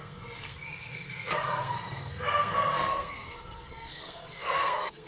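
A dog whining and yelping in about four drawn-out, pitched calls, each under a second or so long.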